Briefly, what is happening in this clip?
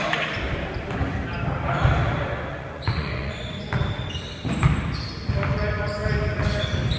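A basketball bouncing on a hardwood gym floor as players dribble up the court, with players' voices calling out, in a large echoing gym.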